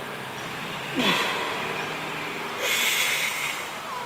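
A lifter's strained grunt, falling in pitch, about a second in as he drives a 130 kg barbell up out of the bottom of a low-bar back squat, then a hard, noisy breath near the end as he reaches the top.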